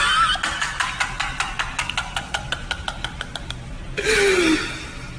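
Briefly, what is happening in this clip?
A man laughing loudly in bursts.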